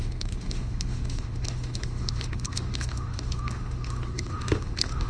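A cat licking and smacking at a squeeze tube of lickable paste treat right at the microphone: a rapid, irregular run of wet clicks, with short faint chirps in the second half.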